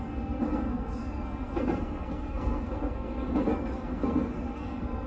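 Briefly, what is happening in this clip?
JR West 221 series electric train running at speed on the Nara Line, a steady rumble and hum of the running gear with irregular clicks of the wheels over the rails.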